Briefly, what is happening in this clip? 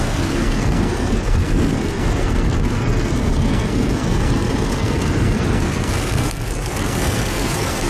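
Heavy rain drumming on a moving car, heard from inside the cabin, mixed with the hiss of tyres on the wet road.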